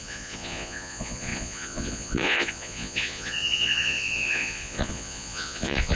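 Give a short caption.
Soil being dug.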